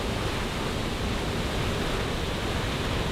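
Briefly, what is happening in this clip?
A large waterfall in spate after heavy rain, its falling water making a loud, steady rush with no change in rhythm.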